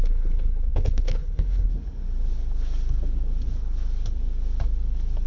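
Car running, a steady low rumble heard inside the cabin, with a few light clicks and metallic jingles like keys: a cluster about half a second in and single ones later.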